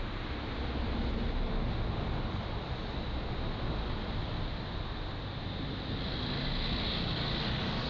Guangfu Rd., 三義鄉廣盛村 - Under the highway
Under the highway, Traffic sound